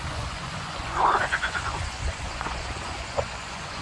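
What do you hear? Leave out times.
Frogs croaking in a pond, one rattling pulsed call after another.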